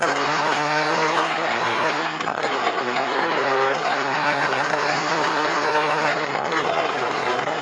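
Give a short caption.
Porsche 964 Turbo's air-cooled turbocharged flat-six heard from inside the cabin at racing speed, its pitch climbing and falling back several times as the car is driven hard through the corners.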